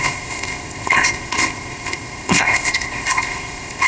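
A wrench clicking on the intake-manifold bracket nuts as they are tightened to about 25 N·m: a few scattered sharp metal clicks, the loudest about two and a half seconds in.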